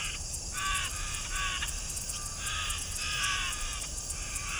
Soundscapes > Nature
Tinamou bird Peruvian Amazon jungle sound
undulated tinamou in the Peruvian amazon
bird, jungle